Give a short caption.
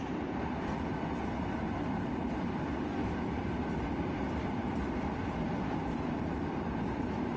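Koleje Dolnośląskie electric multiple unit running along a station platform: a steady rumble of wheels on rails and running gear.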